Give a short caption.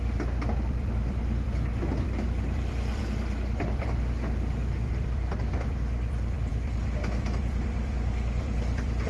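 A miniature-railway diesel locomotive, the ex-Fairbourne Railway no. 15, running steadily as it hauls the train, heard from an open carriage. The carriage rolls along the rails with scattered light clicks and rattles.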